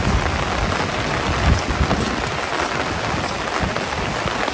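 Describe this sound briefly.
Heavy rain falling steadily, a dense even hiss of drops on hard surfaces.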